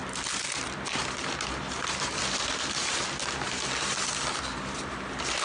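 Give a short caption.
Paper takeout bag and food wrappers crinkling and rustling as a hand rummages inside the bag.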